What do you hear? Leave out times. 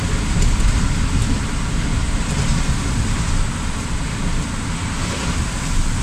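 City bus driving on a wet road, heard from inside: a steady low rumble of engine and tyres under the hiss of rain and road spray.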